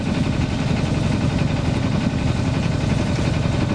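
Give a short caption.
A sailboat's inboard Volvo Penta MD-11C two-cylinder diesel running steadily under way, a fast even chugging.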